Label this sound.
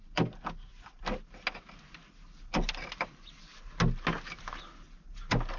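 digging tool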